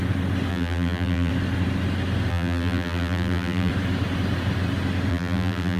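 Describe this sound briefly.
Scottish Aviation Bulldog's Lycoming IO-360 flat-four engine and propeller droning steadily in flight, heard from inside the cockpit.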